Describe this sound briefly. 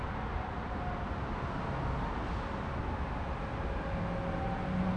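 EN78 electric multiple unit approaching along the track, its traction drive whining in several steady tones that drift slightly in pitch over a low rumble.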